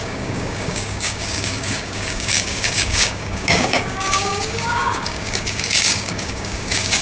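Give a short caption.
Plastic wrapping crinkling and being cut with scissors, in scattered crackles and snips.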